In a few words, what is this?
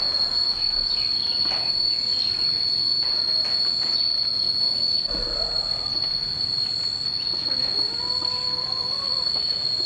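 insects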